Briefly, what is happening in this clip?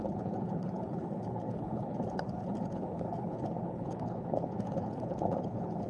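Steady wind and rolling rumble on the microphone of a camera riding on a moving bicycle.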